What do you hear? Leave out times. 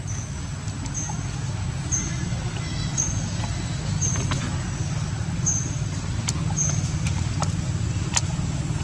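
Forest ambience.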